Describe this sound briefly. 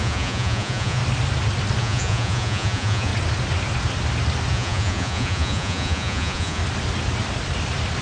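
Steady rain falling.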